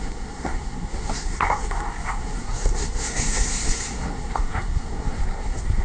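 Soft rubbing and scattered light clicks of yarn and a wooden knitting needle being handled, with a brief scratchy hiss about three seconds in as the waste yarn is drawn out through the stitches.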